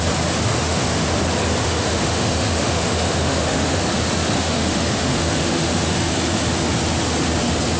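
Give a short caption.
Yanmar combine harvester running while harvesting corn.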